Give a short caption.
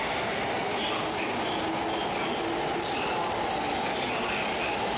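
JR East E235 series Yamanote Line train pulling out of the station, giving steady rail running noise with scattered short, high wheel squeals.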